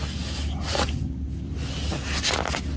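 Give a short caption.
Handling noise close to the microphone.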